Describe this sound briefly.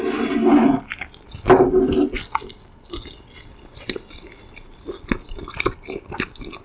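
Close-miked eating.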